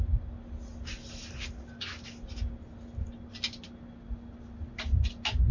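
Handling noise from a camping hanger stand being set up: scattered rustles and light clicks, with a couple of soft thumps near the end, over a faint steady hum.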